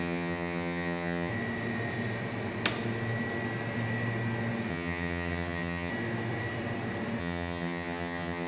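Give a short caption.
Steady hum and fan noise of a running walk-in cooling chamber's refrigeration unit, with a faint steady high whine.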